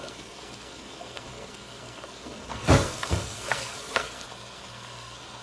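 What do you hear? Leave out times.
Diced onions and carrots sizzling steadily in an enameled cast-iron Dutch oven.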